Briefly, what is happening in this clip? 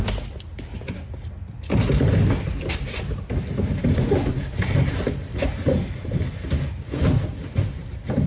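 Cardboard boxes being handled and stuffed by hand into the chamber of a vertical baler: irregular thumps and rustling of cardboard.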